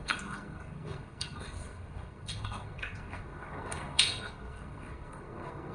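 Mouth sounds of a person eating: wet chewing of vegetables and sticky rice with fish chili dip, broken by several short clicks and snaps, the sharpest about four seconds in.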